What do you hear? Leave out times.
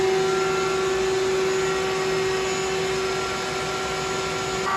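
An electric motor running steadily with a constant whine over a hum.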